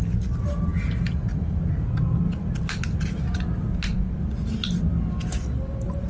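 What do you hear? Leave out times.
Irregular small clicks and taps of hard plastic as a tan polymer backstrap is handled and pressed against the grip of an airsoft Glock 17 Gen 5 replica. A steady low hum runs underneath.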